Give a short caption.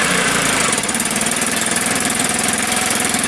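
125 cc scooter engine breathing through a newly fitted exhaust, revved in about five short throttle blips that rise and fall in pitch.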